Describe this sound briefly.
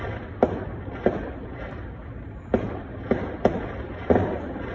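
Fireworks going off in the neighbourhood: about eight sharp, irregularly spaced bangs and pops, each with a short echo, over a steady background hiss.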